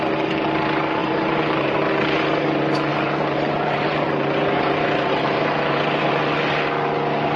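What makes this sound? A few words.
engine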